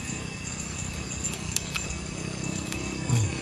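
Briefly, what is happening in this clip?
Eating sounds: a man picking grilled fish off the bones by hand and chewing, heard as scattered small clicks and smacks. Under it runs a steady high drone like night insects.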